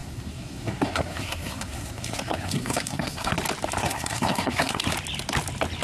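Live fish flapping and slapping against wet grass, mud and a plastic basin as they are taken out of a cast net: irregular sharp slaps and taps that grow busier from about half a second in.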